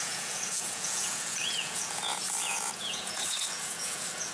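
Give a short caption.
Rustling and light knocks of hands working at the loon nest close to the microphone, irregular throughout.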